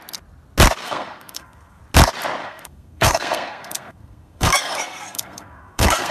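Six shots from a Smith & Wesson Model 15-3 .38 Special revolver, fired about one every second and a half, each sharp crack followed by a short ringing tail, with fainter clicks between the shots.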